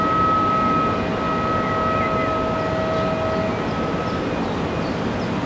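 Steady rumble and hum of a distant heavy-industry plant, with a high steady whine that fades out about three and a half seconds in.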